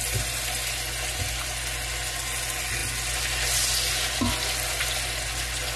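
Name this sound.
frying food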